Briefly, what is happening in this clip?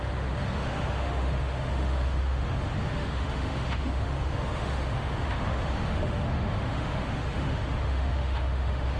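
A fishing boat's engine running steadily under way, a deep rumble mixed with wind and water hiss.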